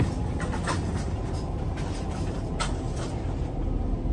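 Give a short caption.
Steady low rumble of a towboat's diesel engines heard from the wheelhouse.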